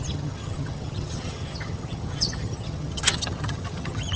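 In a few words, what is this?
bird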